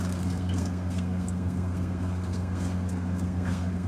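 Baked-chicken pan juices poured in a thin stream into a stainless steel hotel pan, trickling and splattering, under a steady low kitchen hum.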